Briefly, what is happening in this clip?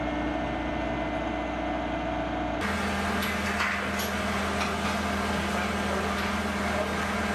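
Steady hum of a running engine from flightline ground equipment, with a constant whine on top.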